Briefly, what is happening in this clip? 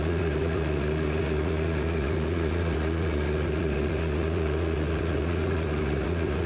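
John Deere 1025R compact tractor's three-cylinder diesel engine running steadily with the 47-inch snowblower engaged.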